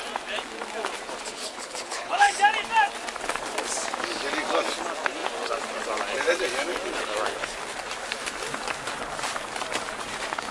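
Spectators' voices talking and calling out across an open field, with one loud high-pitched wavering call about two and a half seconds in.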